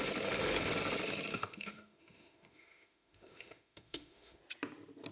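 Sewing machine running fast, stitching a seam along a strip of fabric, then stopping about a second in. Light clicks and rustling of the fabric being handled follow.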